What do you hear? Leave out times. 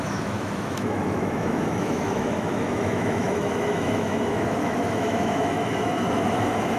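Shinkansen trains at a station platform.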